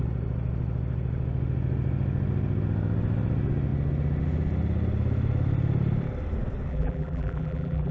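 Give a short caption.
Touring motorcycle engine under way.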